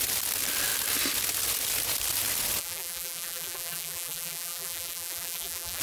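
A steady crackling hiss, dense with fine crackles, with no tune or voice in it.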